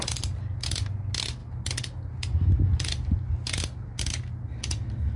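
Ratchet head of a torque wrench clicking in short bursts, about two a second, as connecting-rod cap nuts are run down on the first pass to 20 foot-pounds.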